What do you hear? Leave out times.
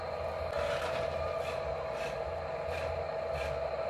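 Double E Volvo RC articulated dump truck driving, its small electric drive motor and gearbox giving a steady whine over a low rumble.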